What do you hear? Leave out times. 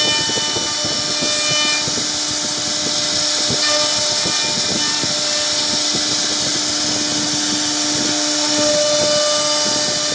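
CNC router spindle running steadily, its bit carving grooves into a wooden board: a high whine with a hiss of cutting wood.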